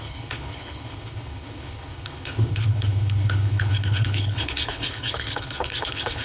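Metal spoon clinking and scraping against a ceramic bowl while stirring a thick sesame dressing. Two clinks come near the start, then quicker, busier clinks from about two seconds in, over a low hum.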